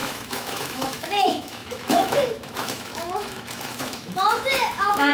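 Children's voices talking and laughing, with plastic snack packets crinkling as they are handled and opened; the voices get louder near the end.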